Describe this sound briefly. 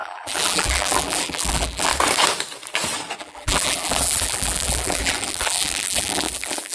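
A paper bag of granulated sugar crinkling and rustling as it is handled and opened. Before that, a wooden spatula scrapes and stirs cooked azuki beans in a metal pot.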